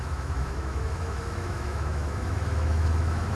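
Volvo Penta IPS diesel engines of a motor yacht throttling up under joystick control: a low engine drone that grows louder and a little higher about two and a half seconds in, heard from the enclosed helm.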